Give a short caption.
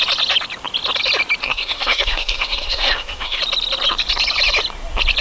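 Black stork chicks calling in rapid, chattering bursts, almost without pause, begging as the parent bends its bill down to feed them.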